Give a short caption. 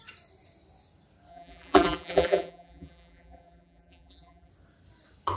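Steel kitchen utensils clinking and knocking as salt is added to a pressure cooker of dal: a few short clatters.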